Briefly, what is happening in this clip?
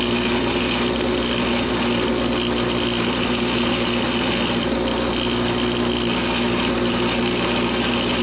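Electric bench grinder running with a steady hum while small pieces of antler are held against its stone wheel and ground down.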